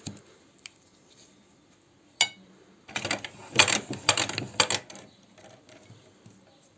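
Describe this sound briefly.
Hand-cranked metal meat grinder being turned in four spells, rattling with rapid clicks as its auger grinds a frozen ice-cream bar.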